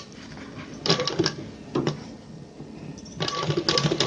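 Sewing machine stitching: a couple of short runs of fast needle clatter, then a longer, steady run from about three and a half seconds in with the motor's whine under it.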